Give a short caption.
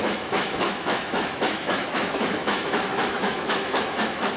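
Steam locomotive working hard, a steady chuffing of exhaust beats with steam hiss, heard from the train it is hauling.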